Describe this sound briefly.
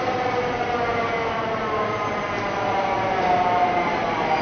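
JR East E231-500 series Yamanote Line electric train pulling in and braking, its inverter motor whine slowly falling in pitch as it slows.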